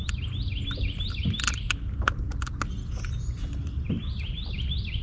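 A bird calling a quick run of short rising notes, about four a second, which stops and starts again near the end. Under it are a steady low rumble and scattered sharp clicks.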